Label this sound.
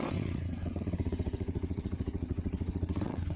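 motorcycle engine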